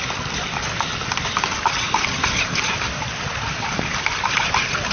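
A wood campfire crackling with irregular sharp clicks and pops, and a metal spoon stirring powdered milk in a metal camp mug, over a steady hiss.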